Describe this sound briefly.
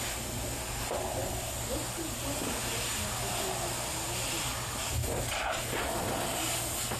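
Airbrush spraying paint: a steady high air hiss from the nozzle.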